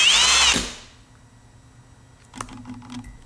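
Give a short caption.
Kobalt 24V cordless drill drilling out a small brass carburetor main jet held in locking pliers, run in bursts.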